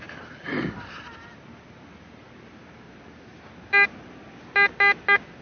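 Metal detector target tone: one short beep about three and a half seconds in, then three quick beeps of the same pitch near the end, sounding over a target that is taken for a pull tab.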